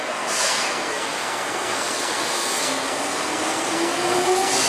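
Keihan electric commuter train pulling out of the station: steady wheel-on-rail rolling noise, with the traction motors' whine rising in pitch from about three seconds in as the train picks up speed.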